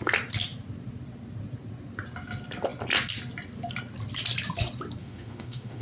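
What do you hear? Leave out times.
Hairbrush being pulled through long hair close to the microphone: several short rustling strokes.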